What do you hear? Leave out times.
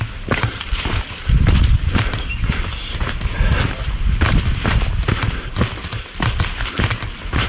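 Footsteps of a hiker walking on a dirt forest trail, a run of uneven crunching steps.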